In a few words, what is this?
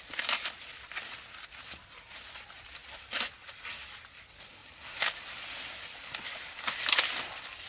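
rustling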